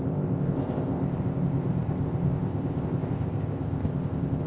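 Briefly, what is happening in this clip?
Car driving, heard from inside the cabin.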